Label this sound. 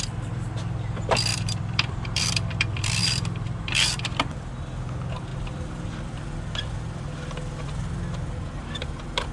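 ratchet wrench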